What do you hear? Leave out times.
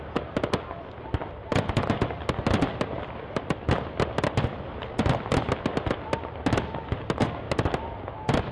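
Aerial fireworks going off in a fast, continuous run of bangs and crackles.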